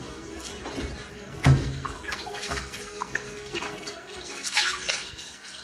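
Curd and whey sloshing and splashing softly in a stainless-steel cheese vat as a hand breaks up the curd at the bottom, so that it sheds its whey. A single thump a little under two seconds in.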